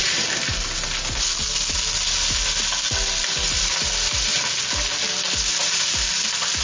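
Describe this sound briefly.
Salmon fillets searing in an uncoated frying pan.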